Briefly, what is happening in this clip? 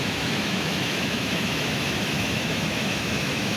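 Small waterfall rushing steadily, water pouring over a rock ledge into a pool.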